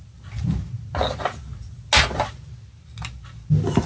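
Black plastic cable chain (drag chain) links being handled and snapped together by hand: plastic rubbing and rattling, a sharp snap about halfway through, and more clicks near the end.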